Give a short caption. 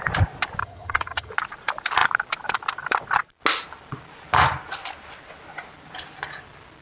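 Side cutters snipping the excess component leads off the solder side of a freshly soldered amplifier circuit board.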